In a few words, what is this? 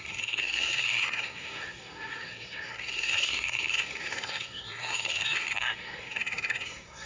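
animal calls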